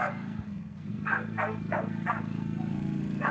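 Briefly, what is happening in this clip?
A dog barking in quick runs of several barks, over the steady running of a Coolster 110cc ATV's small engine that grows a little louder as the quad comes close.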